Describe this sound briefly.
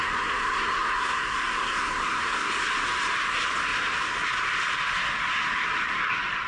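Airbus A350-900 on final approach, its Rolls-Royce Trent XWB jet engines giving a steady rushing roar. The roar swells as the airliner passes close.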